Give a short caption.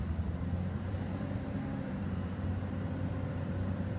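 Caterpillar hydraulic excavator's diesel engine running steadily, its pitch dipping and rising slightly.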